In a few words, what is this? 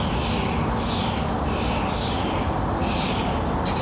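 birds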